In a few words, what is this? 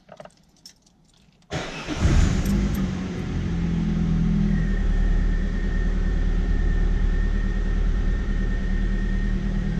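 car engine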